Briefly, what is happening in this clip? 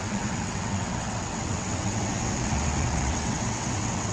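A motor vehicle's engine hum passing by.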